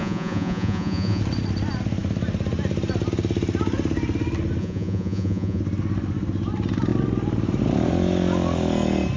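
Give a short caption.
Motorcycle engine running while riding through traffic, its pitch rising and falling with the throttle, with wind noise on the microphone.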